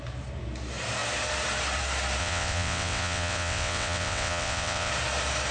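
Handheld hair dryer switched on about half a second in, then running steadily as it blows over a client's freshly cut hair.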